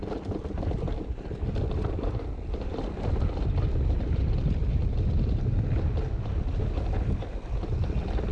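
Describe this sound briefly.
Enduro mountain bike descending a rocky, technical trail: tyres rolling over loose rock and the bike rattling with many short knocks, under steady wind noise on the action camera's microphone.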